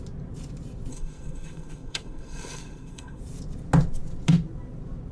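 Trading cards being handled on a table: soft rustling and sliding, then two sharp clicks about half a second apart, about four seconds in.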